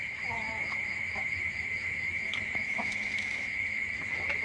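Crickets chirping in one steady, unbroken high trill, rather loud, with a few faint clicks over it.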